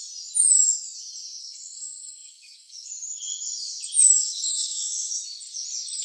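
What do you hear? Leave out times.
A chorus of small songbirds chirping and twittering.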